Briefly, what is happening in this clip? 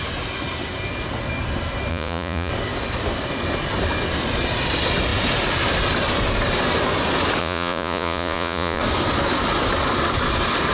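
South African NGG16 Garratt steam locomotive on 2 ft narrow-gauge track, drawing near and passing close by, growing steadily louder as it comes alongside.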